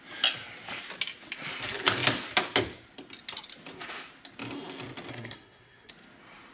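Hose clamps being tightened by hand on the oil catch can's fuel-line hoses: irregular clicks, knocks and rustling of hose and fittings, busiest about one and a half to two and a half seconds in and settling down near the end.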